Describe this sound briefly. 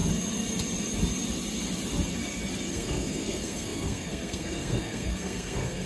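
GWR Hall class 4-6-0 steam locomotive 4930 Hagley Hall pulling away with a loaded train, its exhaust beats coming quicker as it gathers speed. Steam hisses from the open cylinder drain cocks.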